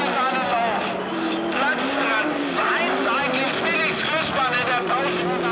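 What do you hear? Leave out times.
Autocross racing cars on a dirt track, their engines revving up and down over and over as they accelerate and back off through the bends.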